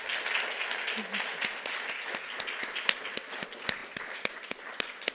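Audience applauding: many hands clapping in a dense patter that gradually thins and fades toward the end.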